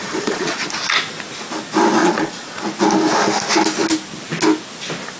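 Hands handling a clear plastic accessory tray and its card flap: rubbing and rustling with several sharp plastic clicks, the loudest about half a second in and a cluster of them near the end.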